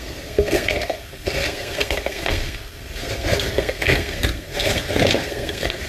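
Mixed salad greens rustling as they are shaken and pulled by hand out of a thin clear plastic clamshell container onto a tray, the plastic crinkling and crackling irregularly throughout.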